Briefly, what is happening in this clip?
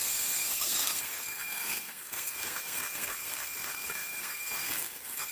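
Power tool working wood.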